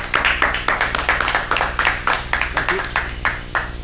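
Small audience applauding with scattered hand claps, thinning out and stopping near the end.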